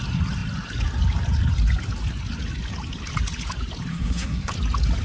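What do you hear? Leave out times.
Shallow water trickling and sloshing, with scattered small splashes and drips over a low, uneven rumble.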